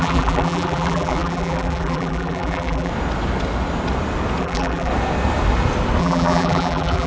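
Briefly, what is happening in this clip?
Steady city street traffic noise.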